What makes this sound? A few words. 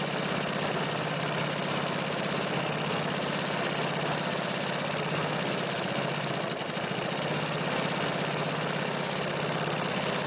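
sewing machine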